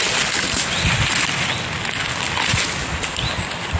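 Dry leaves and twigs on the forest floor crackling and rustling under foot and hand, in a few sharp crackles and soft low thumps.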